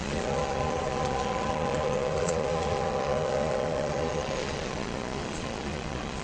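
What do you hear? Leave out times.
Freight train rolling past with a steady rumble of wheels on rail.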